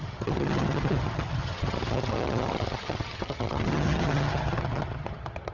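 Professional display fireworks going off in a dense barrage: a rapid run of shell bangs over a continuous rumble. A heavy cluster of bursts comes about four seconds in, then the bangs thin out and fade near the end.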